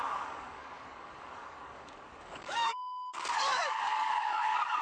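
Car cabin road noise at speed. About three seconds in, a roe deer smashes into the windshield: a sudden loud crash and a cry, a short censor bleep over a word, then loud rushing noise through the shattered windshield.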